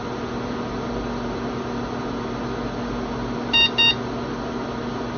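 A 386 PC's internal speaker gives two short beeps in quick succession about three and a half seconds in, over a steady low hum. The beeps are the AMI BIOS flagging a power-on self-test error, an 'HDD controller failure'.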